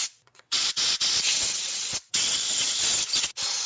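Compressed air hissing from a handheld blow gun pressed against a Honda GX-style carburetor, blowing it dry and clearing its small passages after ultrasonic cleaning. There is a short burst first, then two longer blasts of about a second and a half each with a brief break between.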